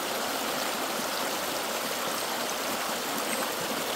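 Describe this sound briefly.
Shallow rocky forest stream flowing over stones.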